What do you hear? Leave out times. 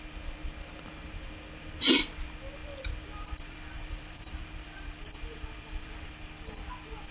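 Computer mouse button clicks, about a dozen at irregular intervals.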